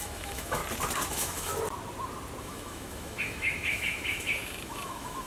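A metal spoon clinking and scraping against a ceramic soup bowl while scooping, with a cluster of sharp taps about half a second in, the loudest of them a single sharp clink. Around three seconds in comes a quick run of short high chirps.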